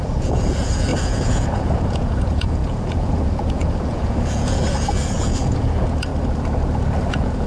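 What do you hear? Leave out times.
Small fishing boat under way on open water: a steady low engine hum.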